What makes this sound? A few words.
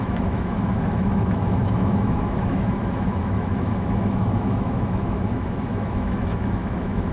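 vehicle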